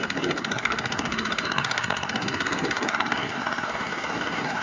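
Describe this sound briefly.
Single-cylinder diesel engines of two-wheel walking tractors running under load as they haul trailers loaded with rice sacks through mud.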